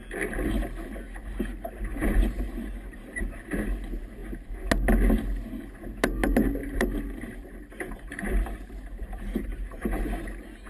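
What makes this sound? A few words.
waves on hull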